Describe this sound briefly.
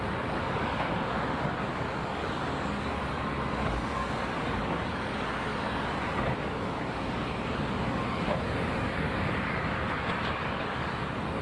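Heavy excavator engines running steadily, with a few faint knocks.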